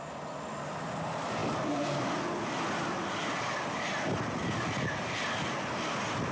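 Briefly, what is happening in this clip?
A train running past on the main line.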